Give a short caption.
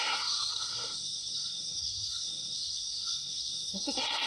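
Black goats bleating again and again, a dozen or so separate calls from several animals, some deep and some higher-pitched, over a steady high hiss.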